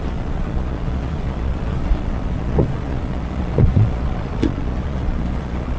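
Steady in-car road noise: tyres on wet highway pavement with a low engine hum. Between about two and a half and four and a half seconds in come three short knocks, the loudest in the middle, as the windshield wipers sweep the glass.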